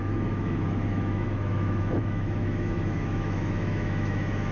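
Massey Ferguson 6480 tractor's diesel engine running at a steady, unchanging drone, heard from inside the cab while working across a field.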